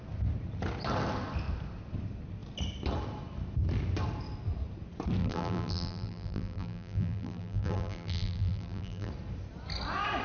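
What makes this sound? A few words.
squash ball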